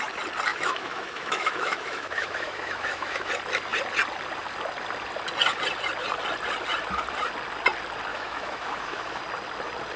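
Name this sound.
stream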